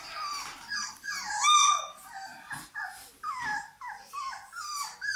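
Beagle puppies whining and yipping as they play: a quick string of short, high squeaky calls that mostly slide down in pitch, with one louder yelp about one and a half seconds in.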